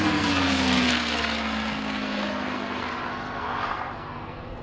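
P-51 Mustang's Packard V-1650-7 Merlin V-12 passing overhead. Its engine note glides down in pitch as it goes by and slowly fades.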